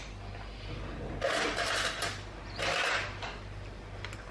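A metal teaspoon scraping and clinking inside a small tin, in two quick bursts of clicks, about one and a half seconds in and again about three seconds in.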